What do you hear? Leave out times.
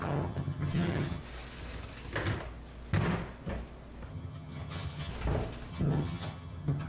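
Wooden kitchen cupboard doors being opened and shut, a string of separate knocks and bangs.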